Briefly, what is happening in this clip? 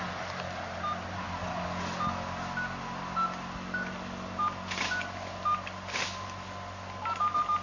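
Water poured into a clay cooking pot and a ladle knocking and scraping in it, a few sharp knocks spread through. A string of short, high, even-pitched beeps sounds through the first three quarters, like phone keypad tones.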